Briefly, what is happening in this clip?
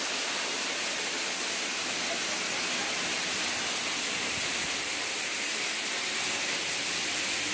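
Mountain waterfall plunging down a cliff face: a steady, dense rush of falling water and spray that grows gradually louder as it is approached.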